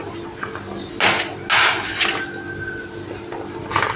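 A plastic spatula knocking and scraping against a plastic bowl and piping bag while mashed potato is scooped into the bag. There are two sharp knocks a little over half a second in, about half a second apart, then fainter taps near the end.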